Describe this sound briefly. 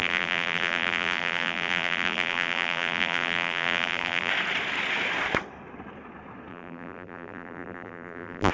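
Water from a DC solar water pump's outlet pipe gushing and splashing into a concrete tank, a loud steady rush.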